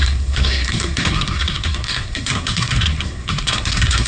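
Typing on a computer keyboard: a run of quick, irregular keystroke clicks, fairly faint, over a low steady hum.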